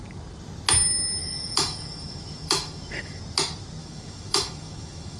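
Sharp, steady ticking about once a second, with a single ringing, bell-like ding about half a second in.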